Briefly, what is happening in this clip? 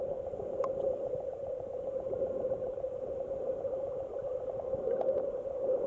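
Underwater sound picked up by a submerged camera.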